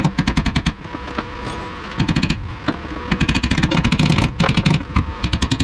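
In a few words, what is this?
hammering tool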